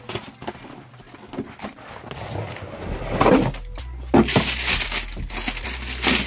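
Phone handling noise: scattered knocks and taps, a sharp thump about three seconds in, then a couple of seconds of scratchy rubbing as the phone's microphone brushes against a shirt.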